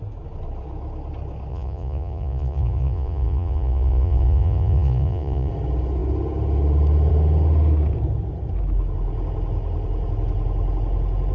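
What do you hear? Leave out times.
Town community bus engine running with road rumble, heard from inside the cabin.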